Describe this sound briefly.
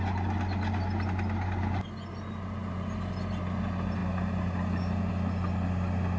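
Komatsu crawler bulldozer's diesel engine running hard as it pushes soil, a loud steady low drone.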